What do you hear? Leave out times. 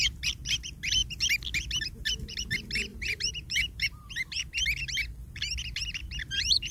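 White-throated kingfisher nestlings giving rapid, repeated high begging chirps for food.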